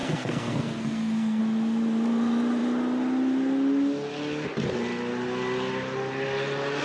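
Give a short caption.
The 5.8-litre twin-supercharged V8 of a Zenvo TSR-S goes past at close range and accelerates away.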